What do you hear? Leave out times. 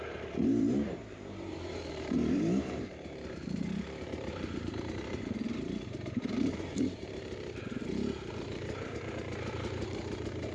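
Beta X-Trainer 300's single-cylinder two-stroke engine pulling at low revs, blipped in about a dozen short bursts of throttle as the bike crawls over rocks and logs. Now and then a knock or clatter of the bike against the rocks.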